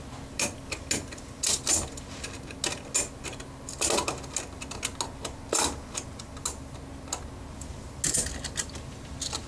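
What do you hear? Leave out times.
Silver coins clicking against one another in sharp, irregular clinks as they are counted and stacked by hand.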